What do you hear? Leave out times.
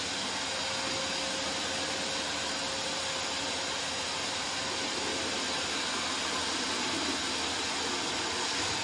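Canister vacuum cleaner running steadily with its wand nozzle on a wooden floor.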